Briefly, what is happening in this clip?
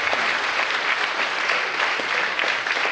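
Audience of students applauding.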